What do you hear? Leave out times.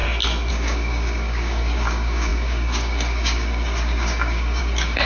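Fingers picking at fried onion rings and breading on a serving platter, making small crackles and clicks.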